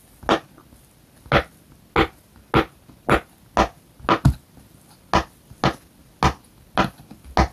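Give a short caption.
Bubbles of a round silicone pop-it fidget toy pressed through one at a time by fingertips, each giving a short, loud pop.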